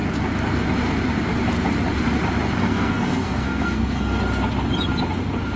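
Heavy diesel construction machinery running steadily, mostly low-pitched. A faint high tone repeats several times in the second half.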